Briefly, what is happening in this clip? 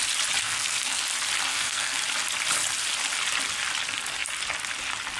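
Hot oil in a wok sizzling and crackling hard as a batch of dried anchovies (ikan bilis) deep-fries. The sizzle slowly fades.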